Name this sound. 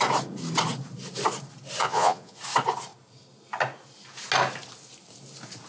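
knife cutting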